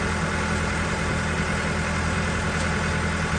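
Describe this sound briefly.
Caterpillar 420D backhoe loader's four-cylinder diesel engine running at a steady speed as the machine drives along, heard from the operator's seat.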